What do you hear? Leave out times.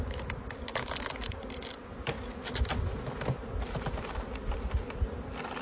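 Honey bees buzzing steadily around an open hive.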